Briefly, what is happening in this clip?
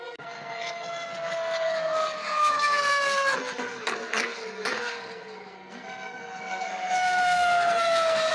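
2012 Formula 1 cars' 2.4-litre V8 engines at very high revs going past one after another, a high-pitched scream that climbs and drops with each gear change and falls in pitch as each car goes by.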